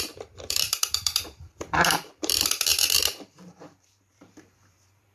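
Plastic ratchet clicking from the red tap handle of a LeapFrog toy house being twisted, in about four quick bursts of rapid clicks. It stops about halfway through, leaving only a few faint knocks.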